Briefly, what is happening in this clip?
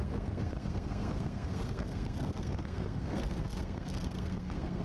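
Sport motorcycle engine running at road speed.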